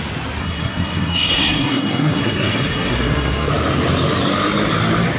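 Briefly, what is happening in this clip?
Road traffic from a busy city street.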